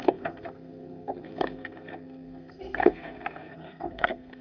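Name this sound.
kayak paddle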